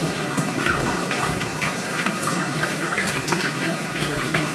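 Toilet cistern refilling through its float valve: a steady run of water with many small splashes and drips.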